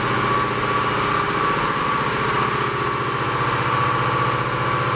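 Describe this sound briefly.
Steady din of the research vessel Sikuliaq's engine-room machinery running, a low hum under a steady high whine and an even hiss.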